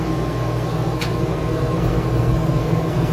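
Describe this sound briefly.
Steady low machine hum with a few steady tones.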